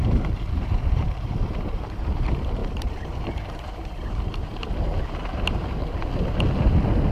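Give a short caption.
Wind buffeting an action camera's microphone on a moving mountain bike, over a steady low rumble of the bike rolling along a dirt trail.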